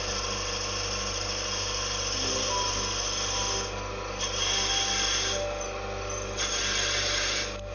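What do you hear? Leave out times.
Drill press running, its twist bit boring into a wooden pen blank cut from a whiskey barrel stave.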